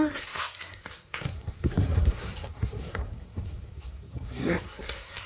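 A few soft footsteps and low thumps of a phone being handled, the loudest cluster about two seconds in.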